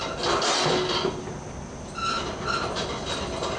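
An upright freezer being tilted and moved by hand. There is a loud scrape a little under half a second in, then quieter rubbing, rattling and short squeaks as it shifts.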